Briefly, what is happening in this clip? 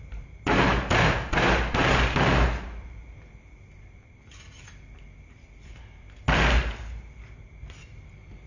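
Cleaver chopping a chicken into small pieces through the bone on a plastic cutting board padded with a cloth underneath: heavy chops in short runs.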